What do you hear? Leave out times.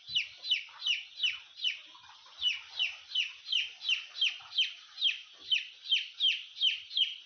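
12-day-old Australorp chick peeping loudly and insistently.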